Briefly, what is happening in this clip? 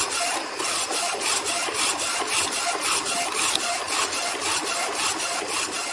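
Small UV flatbed printer running a print job on wooden golf tees: the printhead carriage shuttles over the bed with a steady mechanical whir and fine rapid ticking.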